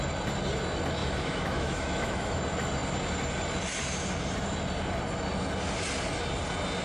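Union Pacific 4014 Big Boy steam locomotive venting steam from the top of its boiler: a steady, loud roar of escaping steam. Two stronger hissing surges come about three and a half and five and a half seconds in.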